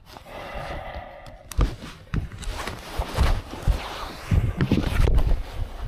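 Shovel digging into the ground over a detector target: scraping, then a run of dull thuds and knocks, the heaviest blow about five seconds in.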